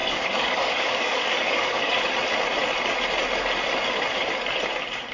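Studio audience laughing and applauding, a sustained reaction that dies away near the end.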